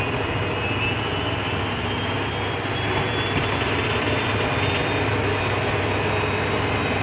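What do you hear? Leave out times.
Steady machine hum with hiss and a faint high whine, constant throughout.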